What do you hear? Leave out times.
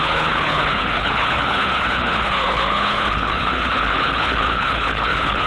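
Racing buggy engine running loud at high revs, its pitch wavering up and down with throttle and gear changes.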